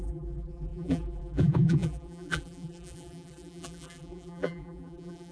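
A run of sharp clicks and light taps, bunched in a quick cluster about one and a half seconds in and then spaced out, with a short high tone just after the last click.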